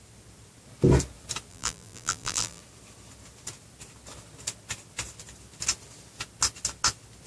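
Scattered light clicks and taps of a screwdriver and a plastic extruder body being handled while an M3 bolt is screwed in, with one duller, louder knock about half a second in.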